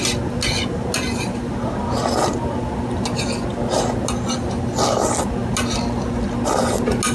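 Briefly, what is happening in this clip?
Metal chopsticks clinking and scraping against a plate while eating noodles, in irregular sharp clicks throughout.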